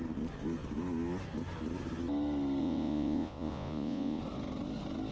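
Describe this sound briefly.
Dirt bike engine under way on a trail, its pitch rising and falling over and over as the throttle is worked.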